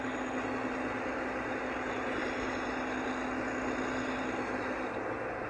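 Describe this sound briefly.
Volvo B9R coach heard from inside the cabin while cruising at speed: its six-cylinder diesel engine runs steadily under road and tyre noise.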